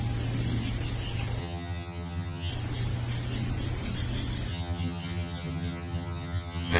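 Insects, crickets by the sound of it, keeping up a steady high-pitched pulsing trill, with a faint low hum underneath.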